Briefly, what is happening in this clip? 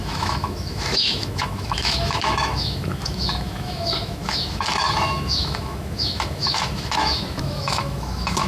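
Brinjal (eggplant) being cut on a curved boti blade.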